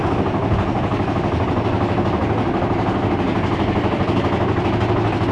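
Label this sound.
roller coaster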